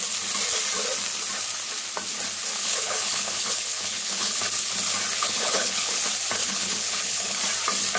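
Chopped onion, garlic and ginger sizzling in hot oil in a nonstick pan while being stirred, with scattered light scrapes and taps of the spoon against the pan and a few sharper clicks near the end. The aromatics are being fried (bhuna) until the raw garlic and ginger are cooked through. A low steady hum runs underneath.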